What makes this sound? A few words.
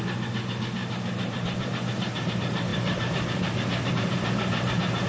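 ship engine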